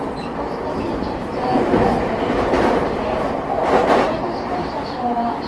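Running noise heard inside the motor car of a JR E217-series electric commuter train under way: a continuous rumble of wheels on rails and car body. It swells louder twice in the middle.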